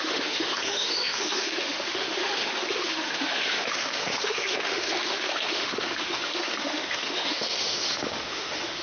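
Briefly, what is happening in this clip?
Steady rushing background noise, like running or trickling water, with a few short, high chirps scattered through it.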